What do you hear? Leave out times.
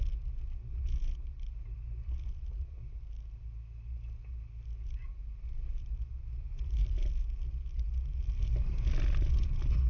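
A 4x4 off-roader crawling along a rough trail, with a steady deep rumble from engine and drivetrain. Several knocks and jolts come through as it goes over bumps.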